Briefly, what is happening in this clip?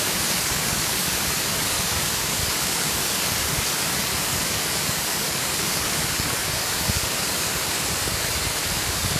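Waterfall: water spilling over rock ledges into pools, a steady, even rush.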